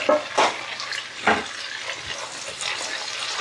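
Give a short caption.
Potatoes, eggplant and sliced onion frying in hot oil in a pan, with a steady sizzle.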